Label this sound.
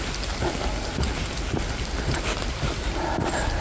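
footsteps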